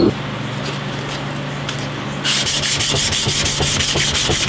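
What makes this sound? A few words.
sandpaper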